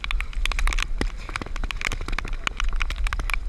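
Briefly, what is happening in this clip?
Wet mud sloshing and spattering close to the camera as a person crawls through a mud pit. Dense, irregular crackling clicks of water and mud hit the camera housing.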